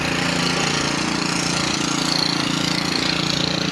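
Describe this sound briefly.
A machine's steady drone at one unchanging pitch, growing gradually louder, over a general city hum.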